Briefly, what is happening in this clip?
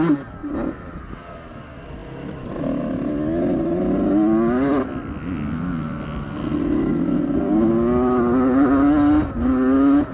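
Honda CR125R two-stroke single-cylinder motocross engine revving hard again and again, its pitch climbing in repeated sweeps as it pulls through the gears and falling away each time the throttle is shut, with a few sharp clatters in between.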